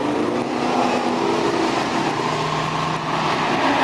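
A pack of Outlaw Street Stock dirt-track race cars running together through a turn, several engines heard at once with their pitch rising and falling.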